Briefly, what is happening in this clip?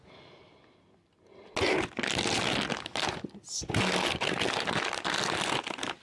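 Foil chip packets and paper crinkling and rustling as a hand rummages through a bag of snacks.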